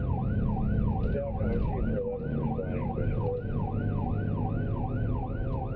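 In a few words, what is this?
siren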